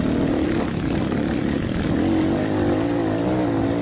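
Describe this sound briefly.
Motorcycle engine heard from on board as it is ridden.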